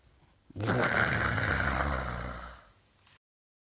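A person voicing a bear's growl, 'grrrr', as printed on the page: one rough growl of about two seconds that starts just under a second in and fades out.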